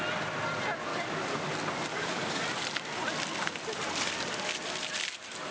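Fountain jets splashing and spattering into a shallow pool, a steady wash of water noise, with a crowd chattering behind it. The sound drops away briefly near the end.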